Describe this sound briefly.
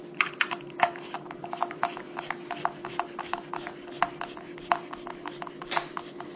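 Hand screwdriver driving screws into a plastic dishwasher drain pump housing, with irregular clicks and short scrapes from the tool and the plastic pump parts being handled.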